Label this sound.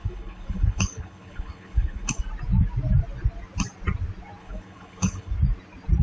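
computer mouse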